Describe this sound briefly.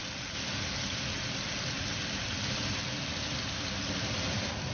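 Marinated chicken pieces sizzling in hot oil in a frying pan: a steady hiss that jumps in level at a few abrupt cuts.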